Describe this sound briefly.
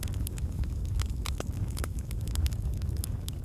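Burning wood fire crackling.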